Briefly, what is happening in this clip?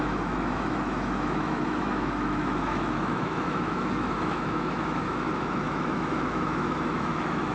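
JCB backhoe loader's diesel engine running steadily while the machine digs.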